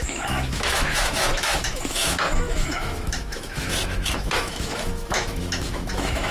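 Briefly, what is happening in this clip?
Cloth wiping and rubbing over the plastic deck of a Pride Go-Go folding scooter in repeated irregular strokes, with a few sharp taps in between.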